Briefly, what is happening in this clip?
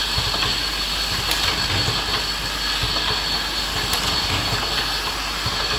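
Automatic jar filling and capping machine running.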